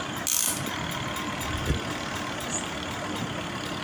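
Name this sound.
washing machine timer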